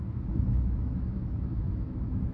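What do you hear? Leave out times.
Steady low road and engine rumble inside a Hyundai Exter's cabin at highway speed, as the car picks up speed on its own under cruise control.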